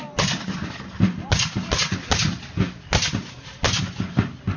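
Black-powder muskets fired by a line of Civil War reenactors in a ragged rolling volley: about a dozen sharp shots at uneven intervals, a few tenths of a second to half a second apart.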